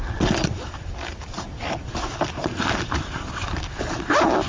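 A fabric camera bag being handled and unzipped: two sharp knocks near the start, then light rustling, and the rasp of the zipper being pulled open over the last couple of seconds.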